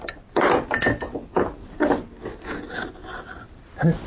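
A stick prodding through rubbish in a waste container: a run of short, irregular knocks and clinks, the loudest about a second in with a brief ringing note as porcelain is struck, then softer scraping and rustling of bags and packaging.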